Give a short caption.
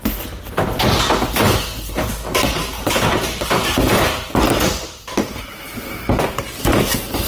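Irregular hollow thunks and knocks as braided plastic drop-tube hoses are handled against the rim of a plastic poly tank.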